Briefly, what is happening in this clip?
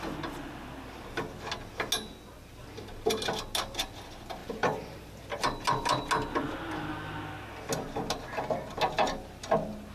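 Ratcheting hand tool clicking in short irregular runs, with sharp metal clicks, as the screws holding new Weber grill burner tubes are tightened.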